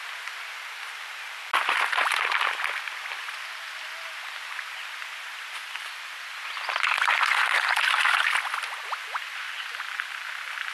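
Steady trail-camera microphone hiss, broken twice by about a second of dense crackling rustle, about one and a half seconds in and again about six and a half seconds in.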